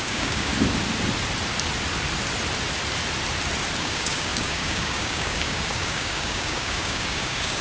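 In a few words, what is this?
rain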